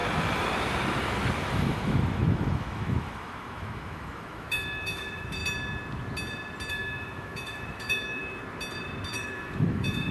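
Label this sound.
level crossing bell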